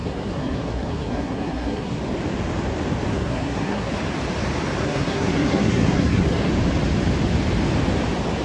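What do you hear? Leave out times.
Ocean surf breaking and washing up a sandy shore: a steady rush of water that swells louder and fades again as the waves come in.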